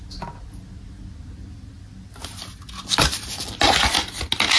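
Hands handling a plastic DVD case and disc: faint rubbing at first, then from about three seconds in a quick run of sharp plastic clicks and knocks as the disc is fitted into the case.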